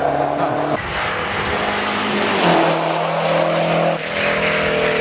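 Lancia Delta Integrale rally car's turbocharged four-cylinder engine running hard as it climbs under acceleration. The engine note changes abruptly a few times.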